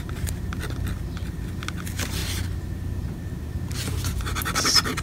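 Fountain pen nib faintly scratching across paper in a run of short hatching strokes, with a pause of a second or so about halfway through. The pen is drawn slowly to test whether its carbon ink still skips.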